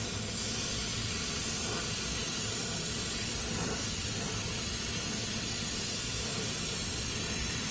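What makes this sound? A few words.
brazing torch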